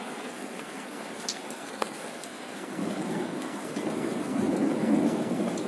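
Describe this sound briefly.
Heavy rain pouring steadily.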